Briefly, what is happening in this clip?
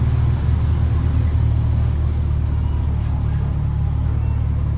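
Steady low hum of a car engine idling.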